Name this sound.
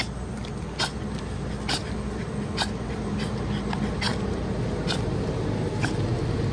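dog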